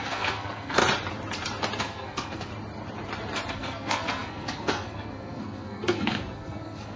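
Scattered light clicks and knocks of espresso-bar equipment being handled at the counter, at irregular intervals over a faint low steady hum.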